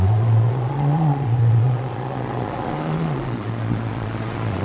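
Low men's voices chanting a slow hymn together, with long held notes that step up and down in pitch.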